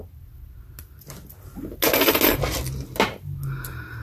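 Small pieces of costume jewelry clattering together on a wooden tabletop in a sudden rattle of rapid clinks about halfway through, followed by a single click a second later.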